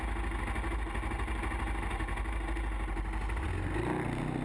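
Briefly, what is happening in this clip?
Yamaha ATV engine idling with a steady low thump.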